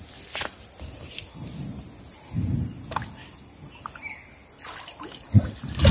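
River water sloshing and splashing around a rubber tyre inner tube as a man settles into it and paddles off, with two sharp knocks about half a second apart near the end.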